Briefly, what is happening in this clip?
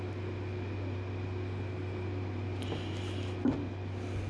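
Wooden pieces knocking against each other and against a wooden workbench as glued parts are set in place: scattered sharp knocks.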